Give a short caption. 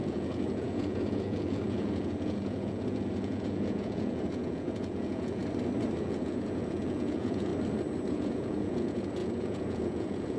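Stephan UMSK 24 vertical cutter-mixer running steadily at speed, its blade chopping and mixing surimi paste into fish-ball dough.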